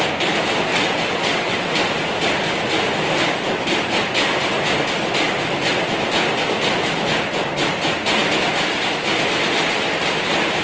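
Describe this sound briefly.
A row of players drumming on galvanized metal trash cans, a dense, steady metallic clatter of many rapid strokes with no break.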